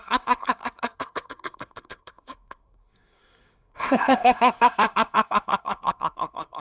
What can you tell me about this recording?
Sound effects > Objects / House appliances
VOXLaff-Blue Snowball Microphone, CU Laughter Nicholas Judy TDC
Blue-brand, Blue-Snowball, laugh, laughter, male